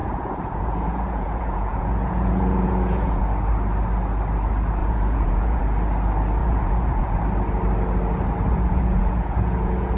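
Steady low rumble of a train approaching from a distance, with a faint engine hum that swells and fades twice.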